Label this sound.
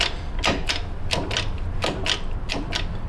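shop press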